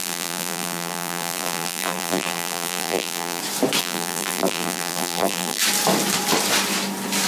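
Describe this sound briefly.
Irregular light clicks and taps of a Boston terrier's claws and a person's footsteps walking across a tile floor.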